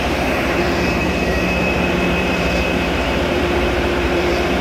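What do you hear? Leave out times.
MBTA commuter rail train of bilevel coaches running alongside the platform.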